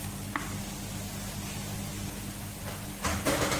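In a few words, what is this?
spatula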